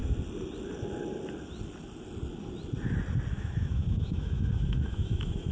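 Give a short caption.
Wind buffeting the camera's microphone in uneven gusts, a low rumbling that rises and falls.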